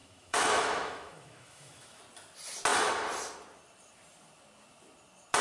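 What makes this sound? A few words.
chant, hammer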